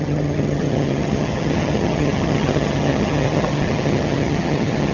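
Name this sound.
ocean waves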